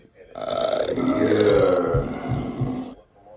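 A man's long, drawn-out burp of about two and a half seconds, wavering in pitch.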